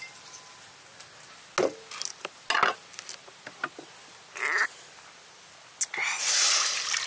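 A few sharp knocks while a green coconut is opened, then, from about five and a half seconds in, coconut water pouring in a steady splashing stream into a metal wok.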